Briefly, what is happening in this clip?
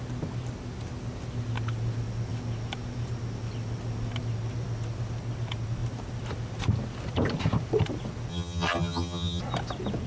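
Casting and retrieving from a small fishing boat.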